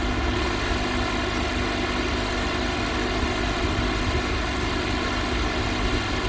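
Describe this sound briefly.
Steady background hiss and electrical hum with a low rumble underneath, unchanging throughout.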